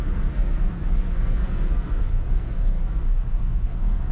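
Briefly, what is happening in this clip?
Tow truck's engine running while it drives along a winding road, its pitch rising and falling as the revs change.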